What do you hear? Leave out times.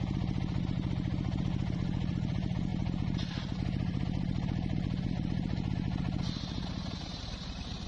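An engine-driven homemade circular sawmill running steadily, its large blade sawing a mahogany beam.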